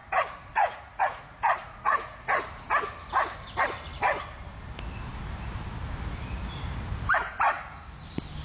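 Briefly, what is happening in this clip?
Podenco dog barking.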